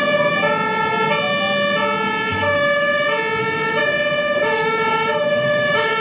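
Fire engine's two-tone emergency siren alternating steadily between a high and a low note, about every half second.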